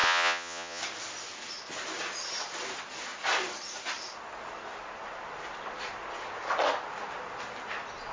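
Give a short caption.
Glue being spread by hand along the wooden staves of a laminated mast: irregular scraping and rubbing on the timber with occasional sharper clicks.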